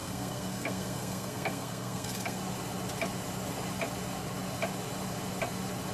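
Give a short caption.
3.5-inch high-density floppy drive formatting a disk.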